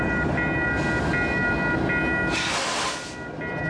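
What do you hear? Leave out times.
Freight train passing over a level crossing: the boxcar wheels rumble and clatter on the rails while the crossing's warning bell rings steadily.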